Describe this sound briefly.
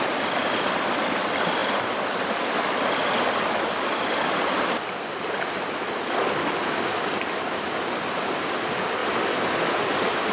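Shallow river rushing steadily over rocks.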